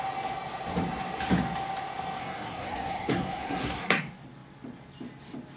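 Steady room hum broken by a few knocks and thumps, the loudest about three and a half seconds in, after which the hum stops. Then a faint quick series of short strokes: a marker writing on a whiteboard.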